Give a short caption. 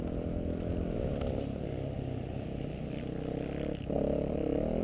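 Off-road motorcycle engine running and revving, its pitch rising and falling as the throttle is worked.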